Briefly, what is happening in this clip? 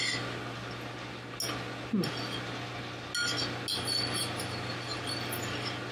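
Metal fork clinking and scraping against a ceramic plate: several light, irregularly spaced clinks while food is picked up off the plate.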